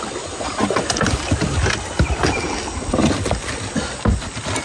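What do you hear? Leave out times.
Knocks and bumps against a wooden boat as a cast net and its catch are handled on it.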